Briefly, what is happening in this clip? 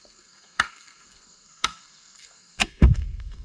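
Machete chopping into a wooden log, shaping it into a trough.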